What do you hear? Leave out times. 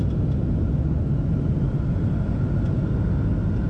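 Airliner cabin noise at a window seat on approach: a steady rumble of engines and airflow.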